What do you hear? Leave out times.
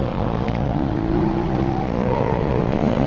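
Road traffic running steadily.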